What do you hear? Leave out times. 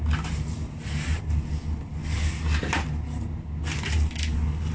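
French fries being crushed and ground under the rubber soles of loafers on a tile floor.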